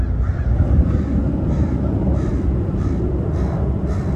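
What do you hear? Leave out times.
Crows cawing repeatedly from a treetop flock over a steady low outdoor rumble.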